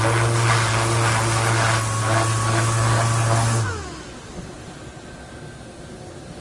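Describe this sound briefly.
Hand-held electric orbital sander spinning up and sanding a steel car door panel, with a steady motor whine and the hiss of the pad on the surface.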